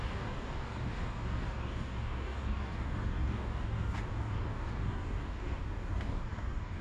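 A car on the move: steady road and tyre noise.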